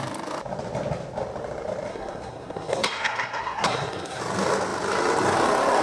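Skateboard wheels rolling on concrete, with sharp clacks of the board hitting and landing about two and a half seconds in, again a second later, and once more near the end. The rolling grows louder a little past halfway.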